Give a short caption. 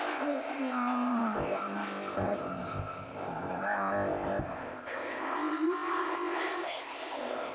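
Racing car engines driven hard, the pitch climbing and dropping again and again as the cars accelerate, shift gears and brake through the course.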